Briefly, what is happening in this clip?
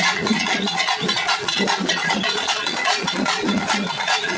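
Pamba folk drums beaten with sticks in a fast, dense rhythm of loud strokes.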